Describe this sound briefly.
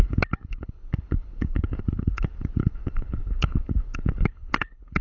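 Rubbing and knocking from an action camera strapped to a walking dog's back: a constant low rumble with many irregular clicks and rattles as the dog moves.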